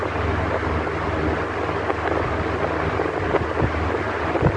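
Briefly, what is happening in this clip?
Electric fan running steadily: an even rush of air with a low motor hum underneath.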